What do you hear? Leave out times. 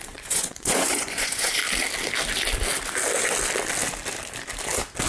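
Packaging crinkling and rustling as it is handled and unwrapped, with a few sharper crackles.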